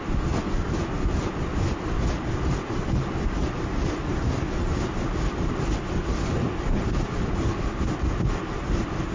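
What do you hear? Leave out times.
Fingertips scratching and rubbing a fuzzy grey covering close to the microphone: a continuous, dense, close-up scratching and rustling, made as ASMR head-scratching sounds.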